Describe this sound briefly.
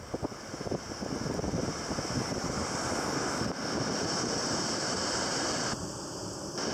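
Wind gusting on the microphone over a steady wash of surf on the shore.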